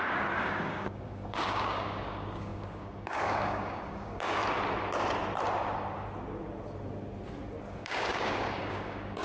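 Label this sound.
baseball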